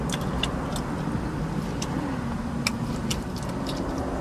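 Steady low rumble of a parked car's cabin, with scattered small lip smacks and mouth clicks from a man suffering through very hot wings, and a faint low hum from about two seconds in.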